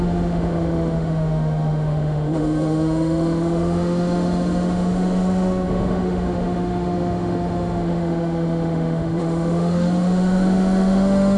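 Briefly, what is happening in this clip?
Honda CB650R's inline-four engine running under way, its pitch rising and falling several times with the throttle.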